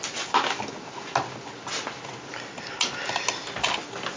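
Sharp clicks and taps of a screwdriver and hands against the plastic housing of a Hitachi electric drill being taken apart, about five of them at uneven intervals, the loudest right at the start.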